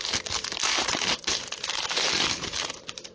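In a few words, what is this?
foil wrapper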